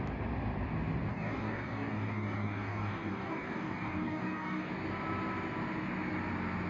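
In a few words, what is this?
wheel loader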